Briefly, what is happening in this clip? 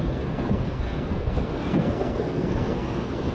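Rough sea waves breaking and washing over the boulders of a rock breakwater, swelling and falling several times, with wind buffeting the microphone. A few brief knocks stand out early on.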